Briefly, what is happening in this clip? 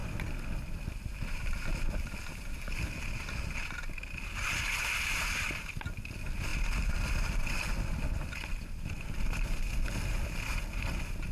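Wind noise on an action camera's microphone during a ski run, with the hiss of skis sliding over snow.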